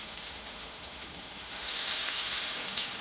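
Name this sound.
deep frying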